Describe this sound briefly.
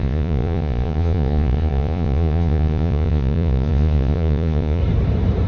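Ride noise inside a River Line Stadler GTW diesel light-rail car running at speed.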